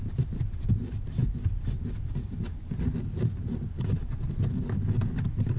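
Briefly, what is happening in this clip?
Low rumbling on the microphone with many small clicks and knocks as a hand works at plastic trim and wiring under a car's dashboard.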